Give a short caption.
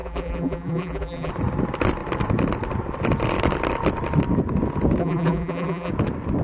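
Wind buffeting the microphone of a camera carried on a moving bicycle, with tyre noise on asphalt and the bike's rattles and knocks.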